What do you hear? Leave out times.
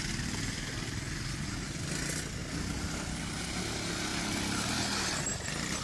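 Small youth quad's engine running and revving, its pitch rising and falling as it is ridden over sand mounds.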